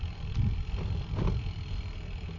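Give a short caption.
Wind buffeting the microphone of a camera on a slowly ridden bicycle: an uneven low rumble, with a few faint ticks.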